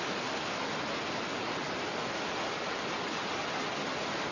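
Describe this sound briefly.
Rough sea surf breaking on a beach: a steady rushing wash of waves.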